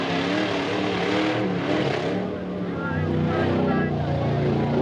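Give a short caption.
Lifted 1982 Chevy pickup's engine revving hard during a truck pull.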